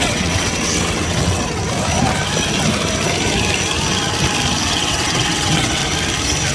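Traxxas TRX4 scale RC crawler's electric motor and geared drivetrain whining as it crawls over rocks, the pitch wavering up and down with the throttle.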